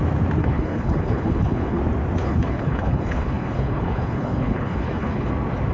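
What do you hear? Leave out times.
Low, steady rumble of an approaching DD200 diesel-electric locomotive.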